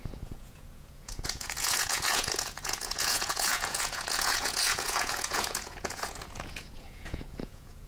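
Foil wrapper of a hockey card pack being torn open and crinkled by hand. The dense crackling starts about a second in and is loudest through the middle. It dies down to quieter handling near the end.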